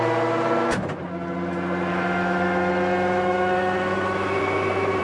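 Ford Focus RS WRC rally car's turbocharged four-cylinder engine running at low speed on the road, heard from inside the cabin. A sharp clack comes about half a second in, after which the engine note climbs slowly as the car pulls away.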